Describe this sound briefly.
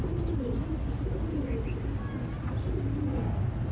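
Domestic pigeons cooing throughout, with a few short high chirps.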